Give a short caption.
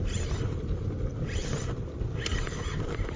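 Small fishing boat under way with a steady low rumble of motor and wind on the microphone.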